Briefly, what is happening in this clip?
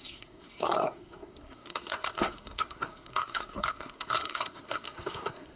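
Kitchen knife chopping garlic on a wooden cutting board: quick runs of sharp taps of the blade on the board.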